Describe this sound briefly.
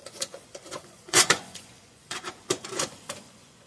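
Irregular small clicks and rustles of wires and spade terminals being handled at an air-conditioner condenser's capacitor.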